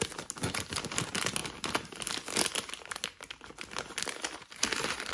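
Small clear plastic zip-lock bag crinkling in the hands, an irregular run of crackles, as the bag of round double-sided adhesive pads is handled and opened.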